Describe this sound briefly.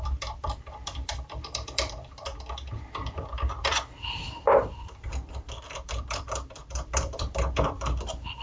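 Rapid light metallic clicks and ticks as thumb screws are unscrewed by hand from a cam bearing installer plate on a motorcycle engine case.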